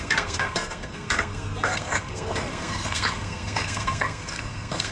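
Irregular clanks and knocks, two or three a second, from cast iron pots and firewood being handled around a fire pit.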